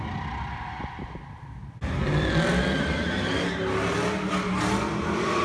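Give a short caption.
Pickup truck doing donuts, its engine revving up and down while the spinning rear tires squeal and skid on the asphalt.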